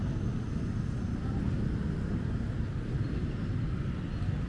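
Steady low rumble of outdoor street ambience, with no distinct events standing out.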